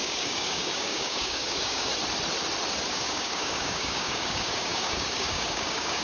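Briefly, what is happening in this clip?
Steady rushing of a tall waterfall, about 75 m high, pouring down into its plunge pool.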